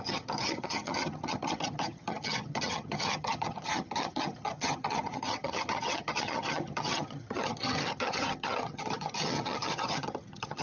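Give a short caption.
Hand scraping of flaking old paint off a weathered wooden garage door.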